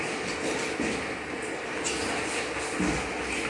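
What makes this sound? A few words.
paper handling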